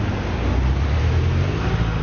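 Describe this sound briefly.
Performance cars accelerating hard away one after another. First a BMW M5 saloon's engine note falls away as it drives off.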